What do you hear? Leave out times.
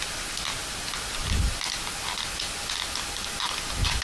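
A pry tool working along the seam of a Samsung TV remote's snap-together plastic case, making a run of small, irregular clicks and scrapes as it is slid down the edge to force a gap.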